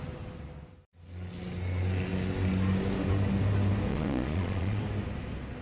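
Busy city street traffic, with a heavy vehicle's engine giving a low drone through the middle. The sound drops out abruptly for a moment about a second in.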